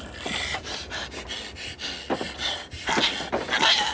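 Heavy, ragged panting and gasping breaths from a person in a violent struggle.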